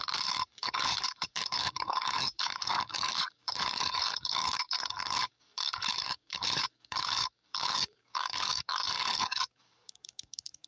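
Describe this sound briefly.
Long polished fingernails scratching across the metal mesh grille of a microphone, close up, in quick strokes broken by short pauses.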